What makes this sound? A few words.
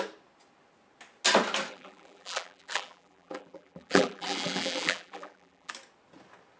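electric screwdriver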